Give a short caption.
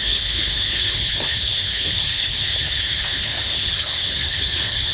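Steady, high-pitched chorus of forest insects droning without a break.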